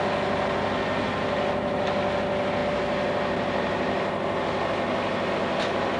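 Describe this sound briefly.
A vehicle engine running steadily: a constant drone with an even hum that does not change in pitch or level.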